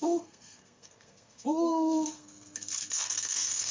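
Gift wrapping paper being crinkled and torn open by hand, a hissy rustle that is loudest near the end. Two short hummed vocal sounds come before it, the longer one about halfway through.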